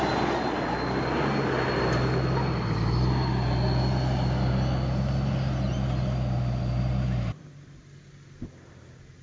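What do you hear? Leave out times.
Toyota Land Cruiser HZJ105's 1HZ diesel straight-six working slowly over a rough dirt track in low gear, heard from outside the vehicle.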